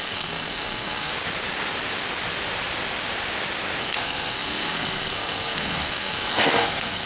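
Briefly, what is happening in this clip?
Brief, faint scrapes of a thin wire hand tool and fingers against moulding sand as a pouring cup is cut into a sand mould, loose sand crumbling away. The scrapes come a few times over a steady hiss.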